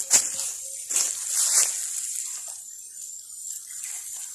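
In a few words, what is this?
watering can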